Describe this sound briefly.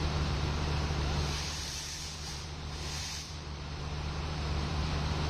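Heavy rain pouring down steadily, with the low hum of a WDP-4 diesel locomotive's EMD two-stroke engine idling underneath.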